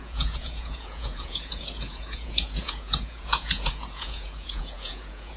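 Typing on a computer keyboard: a quick, uneven run of key clicks.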